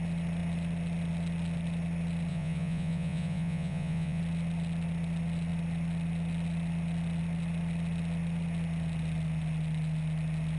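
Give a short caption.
Apollo Jet Star microlight trike's engine and pusher propeller droning steadily in level flight, loud and even.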